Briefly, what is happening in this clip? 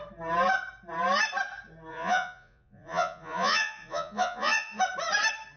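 GK Overture short reed goose call blown by hand, sounding goose honks.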